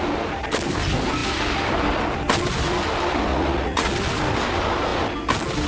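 Self-propelled howitzers firing: four heavy shots about a second and a half apart, each with a long rumbling echo.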